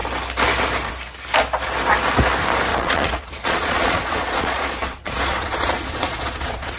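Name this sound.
tissue paper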